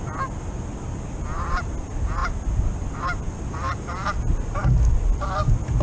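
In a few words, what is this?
goose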